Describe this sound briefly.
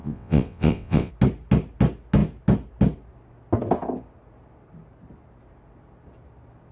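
Hammer tapping a socket to drive a new 608 ball bearing onto a shop vac motor shaft.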